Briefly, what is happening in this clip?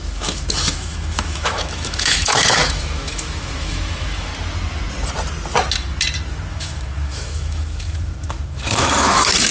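Toy cars being unboxed by hand: plastic and cardboard packaging rustling and crinkling in a series of short bursts, with scattered small clicks.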